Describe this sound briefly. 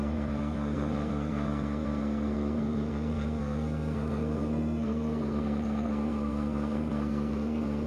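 A small wooden cargo boat's inboard engine running at a steady speed, heard from on board, a constant hum with an unchanging pitch.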